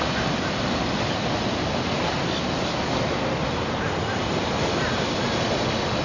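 A small motorboat's engine running steadily as it cruises past, mixed with wind and water noise.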